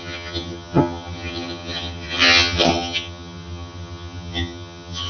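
Plastic squeeze bottle of sriracha mayonnaise squirting and spluttering out air as it is squeezed. There is a knock about a second in, then a loud splutter about two and a half seconds in and a shorter one just after.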